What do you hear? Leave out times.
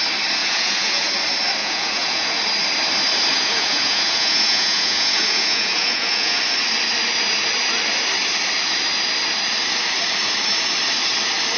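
Jet drag cars' jet engines running at the starting line: a loud, steady roar with a high-pitched turbine whine on top.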